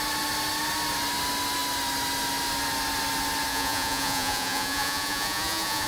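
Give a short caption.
GEPRC Cinelog35 cinewhoop's brushless motors and ducted propellers whining in flight, heard from the onboard camera, with a constant rush of air beneath. The whine's pitch rises and dips briefly a few times as the throttle changes.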